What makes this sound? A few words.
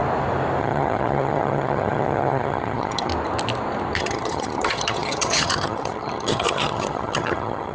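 plastic cup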